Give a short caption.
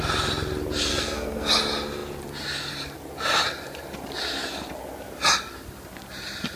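A hiker breathing hard while climbing uphill.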